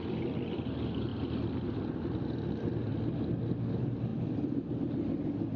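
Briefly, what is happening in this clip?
Modified car engines revving and running as cars pull away from the meet one after another.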